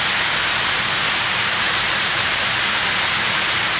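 Water pouring over a dam's spillway and crashing into the pool below: a steady, even rushing hiss.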